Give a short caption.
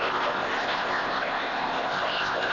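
A crowd laughing.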